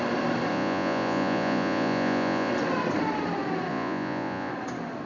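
Tominaga radial arm drill press spindle drive running steadily at 1175 RPM with a gear whine, then slowing from about halfway through, its whine falling in pitch as the spindle winds down. A few faint clicks come from the levers.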